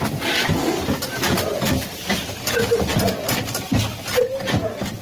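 Old horizontal single-cylinder black-oil engine being started by hand-turning its flywheel, giving a slow run of knocks about two to three a second, with men's short shouts over it.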